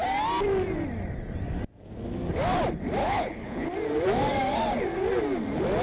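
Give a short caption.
FPV quadcopter's brushless motors and propellers whining, the pitch sweeping up and down constantly with the throttle.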